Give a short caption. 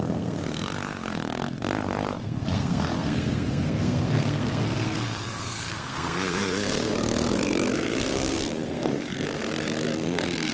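Vintage motocross motorcycle engines racing, revving up and down through the gears as bikes pass, swelling louder and fading again.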